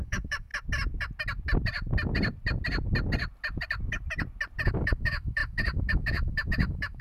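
Female chukar partridge calling in a long, rapid, even series of short notes, about five a second.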